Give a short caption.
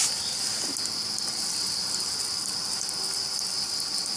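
A steady high-pitched insect drone, like crickets.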